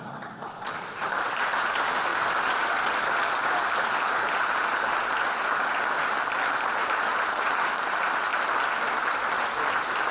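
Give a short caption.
Large lecture-theatre audience applauding.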